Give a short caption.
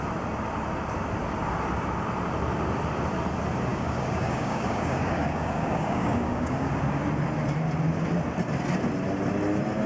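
Green 900-series St. Charles streetcar passing on its street track, its electric traction motors whining up and down in pitch over the rumble of its wheels on the rails, with street traffic.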